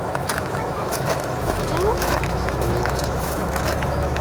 At the community gardens. Rumbling of the irrigation channel. Passing-by of a bike and a train.
Ille-sur-Têt, France, 18 July 2011